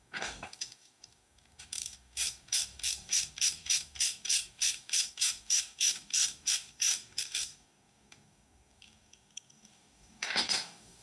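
Hand ratchet clicking at an even pace, about three clicks a second for some six seconds, as it tightens the brake pad holding pin into a scooter's front brake caliper. A brief faint handling noise near the end.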